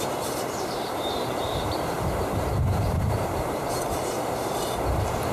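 Steady outdoor background noise with a low rumble that swells for about a second, about two and a half seconds in.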